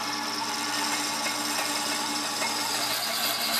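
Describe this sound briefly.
Bandsaw spinning up.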